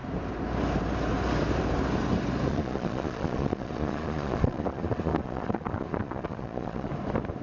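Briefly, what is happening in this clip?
The engine and drivetrain of a WWII-era DUKW amphibious truck (a "duck") running on a paved road, over tyre and road noise. A whine wavers up and down in pitch as the vehicle changes speed.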